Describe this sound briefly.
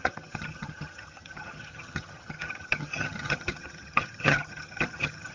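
Mountain bike rattling and jolting over rough dirt and gravel ground: a run of irregular clicks and knocks over a low rumble of tyre and ride noise.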